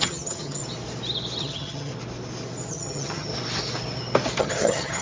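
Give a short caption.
Large paper pages of an oversized book turned and smoothed by hand, in soft rustles.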